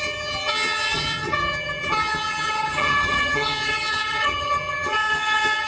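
Fire engine's two-tone siren sounding as an aerial ladder truck drives past, its pitch stepping up and down steadily.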